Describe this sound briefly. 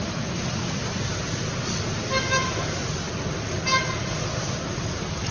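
Steady vehicle-traffic noise with a constant low hum.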